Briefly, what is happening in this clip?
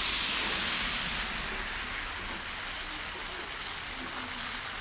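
City street traffic: a steady low rumble.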